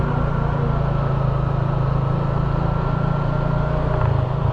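Motorcycle engine running at a steady cruising speed under wind and road noise. The engine note shifts about four seconds in.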